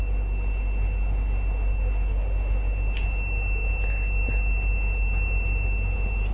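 Alarm buzzer of an Arduino laser tripwire system sounding one steady high-pitched tone, set off because the laser beam to the LDR light sensor has been broken; it cuts off about six seconds in. A steady low hum runs underneath, and there is a single click about three seconds in.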